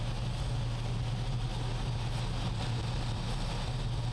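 Semi truck's diesel engine running with a steady low drone, heard from inside the cab.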